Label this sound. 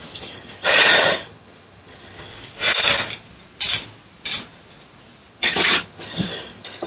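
breathing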